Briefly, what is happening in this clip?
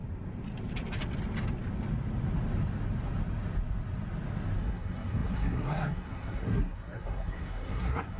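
A Nissan 370Z's V6 engine, heard from inside the cabin, rising and falling in pitch several times as the car is accelerated and shifted through the gears of its manual gearbox. Steady road and cabin rumble sits underneath.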